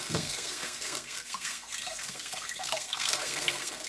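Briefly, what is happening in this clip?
Kitchen tap running into a stainless-steel sink as scallions are rinsed by hand, with the water splashing.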